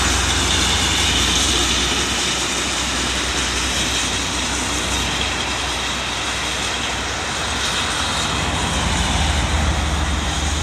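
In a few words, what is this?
track machine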